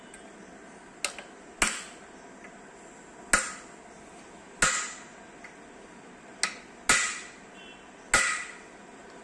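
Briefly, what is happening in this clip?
Hammer tapping on metal at the front of a four-cylinder engine block, driving the crankshaft oil seal into place.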